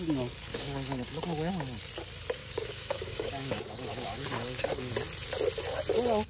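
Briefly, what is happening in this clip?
Food sizzling as it fries in a pan and is stirred.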